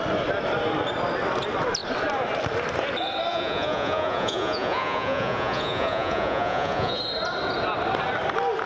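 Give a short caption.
Live gym sound of a basketball game: crowd chatter in a large hall, a basketball dribbling on the hardwood, and sneakers squeaking on the court now and then.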